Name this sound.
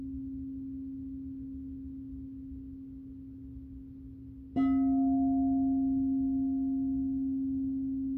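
singing bowl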